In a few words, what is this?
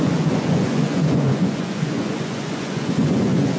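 thunderstorm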